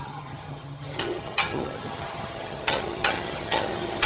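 Sharp metal-on-metal clanks, six or seven of them at irregular intervals roughly half a second apart, some leaving a brief ringing tone. A low steady hum underneath stops a little over a second in.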